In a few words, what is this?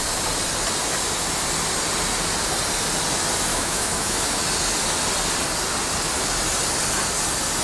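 charcoal grill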